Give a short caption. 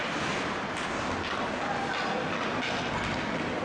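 Ice hockey skate blades scraping and carving on rink ice, a steady hiss broken by several sharper swishes as players push off and turn.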